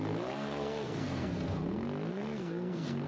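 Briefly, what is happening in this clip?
Tube-chassis UTV's engine revving hard in repeated surges, rising and falling as the throttle is worked.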